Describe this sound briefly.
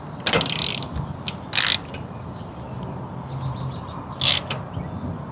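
Ratchet wrench with an extension clicking in short, scattered bursts as it is worked back and forth to tighten a new spark plug.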